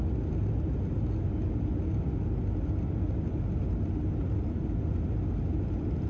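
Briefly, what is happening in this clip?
Steady jet engine and cabin noise inside a Boeing 737-400, heard from a seat beside the wing's CFM56 turbofan as the airliner lines up and begins its takeoff roll.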